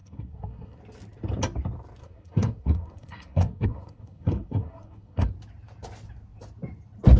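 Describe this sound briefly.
Knocks and clunks of a car door and the brake pedal being worked as the pedal is pumped with the engine off, to bring the caliper piston back against the pads.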